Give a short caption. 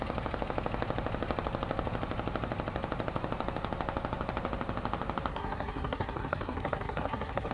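A wooden passenger boat's inboard engine running steadily with a rapid, even chugging.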